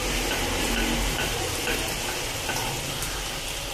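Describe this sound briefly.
Hot oil in a kadai sizzling steadily with frequent sharp crackles as a round of dough is slid in and deep-fried, puffing up as it cooks.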